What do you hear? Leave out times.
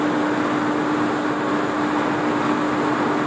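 A 400-tonne-per-hour grain bucket elevator running steadily under test with its hood off, its head drum spinning.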